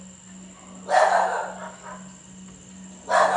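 A small dog barking three times, about two seconds apart.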